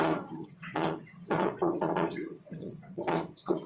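A spoon stirring thick, wet prawn masala in a stainless steel pressure cooker. It makes a run of short squelching scrapes, about two strokes a second.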